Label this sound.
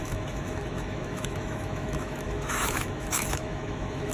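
plastic packaging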